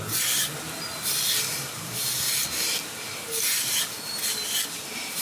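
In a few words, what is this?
dog brush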